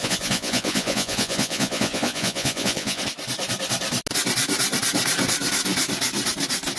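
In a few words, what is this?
saw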